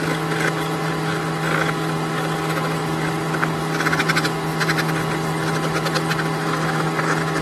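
Pencil scratching on sketchbook paper in short repeated shading strokes, faint, over a steady low hum.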